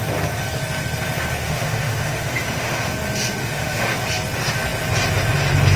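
Arc welding on a steel motorcycle exhaust: the arc crackling and sputtering over a steady low hum, growing louder about four and a half seconds in.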